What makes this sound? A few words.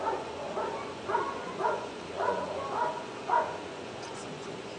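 dog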